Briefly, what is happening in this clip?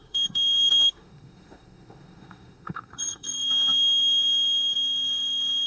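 Radex radiation meter sounding its high-pitched alarm tone: the uranium-ore Revigator jar has pushed the dose rate to about 1.24 µSv/h, well above the 0.23 background.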